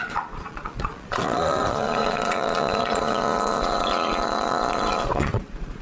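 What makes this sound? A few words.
toy sink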